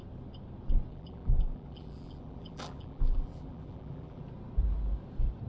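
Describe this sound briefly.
A car driving in city traffic: steady road rumble broken by several short, low thumps.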